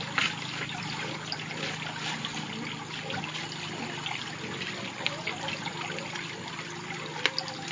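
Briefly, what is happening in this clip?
Thin plastic pinwheel sheets rustling and crinkling as they are folded and handled by hand.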